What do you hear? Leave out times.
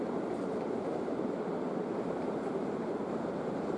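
Vintage R4 and R1/9 subway train arriving and running past along the platform.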